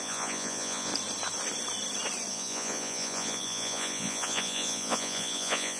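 Steady high-pitched insect chirring, with a few faint wavering trills in the second half. Soft, scattered footsteps on a dirt path.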